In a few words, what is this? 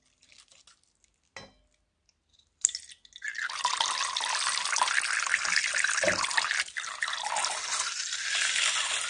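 pouring liquid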